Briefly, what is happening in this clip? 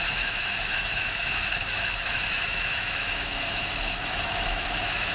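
Sportbike riding at a steady speed: the engine holds an even note under a constant rush of noise, with no revving or gear changes.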